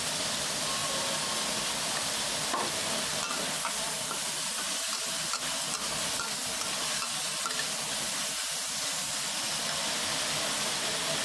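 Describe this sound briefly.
Luhao (Selenga wormwood) stems and shredded pork sizzling steadily as they are stir-fried in a stainless steel wok over a gas flame. The metal spatula scrapes and clicks against the pan now and then.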